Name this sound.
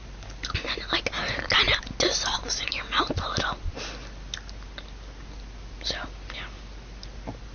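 chewing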